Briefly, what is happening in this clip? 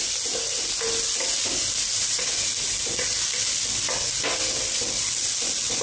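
Chopped shallots and minced garlic sizzling in olive oil in a nonstick pan. A wooden spatula stirs them, with short scrapes and taps against the pan over a steady high hiss.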